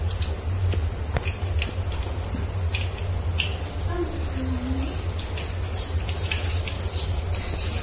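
Mustard seeds in hot oil in a steel wok, starting to splutter: irregular sharp little pops and crackles over a low steady hum, with one louder knock near the end.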